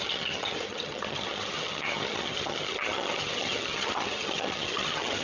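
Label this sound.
frying onions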